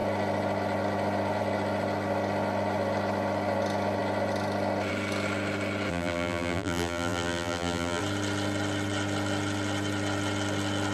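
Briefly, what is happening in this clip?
Cowells 90 lathe running steadily under power.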